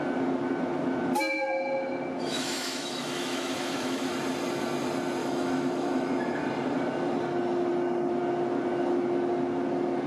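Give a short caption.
A JNR 115-series electric multiple unit stands with its onboard equipment running, making a steady hum.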